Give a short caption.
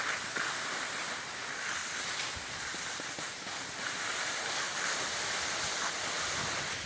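Skis sliding over snow, a steady scraping hiss.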